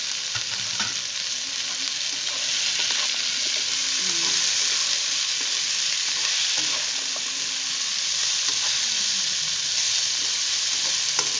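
Squash, string beans and onion frying in hot oil in a wok: a steady sizzle that grows a little louder about two and a half seconds in, while a spatula stirs and scrapes them, with occasional clicks against the pan.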